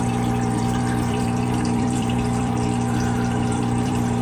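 Turtle tank water filter running: a steady motor hum under an even wash of moving water.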